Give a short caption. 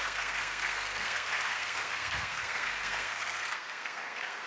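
Audience applauding.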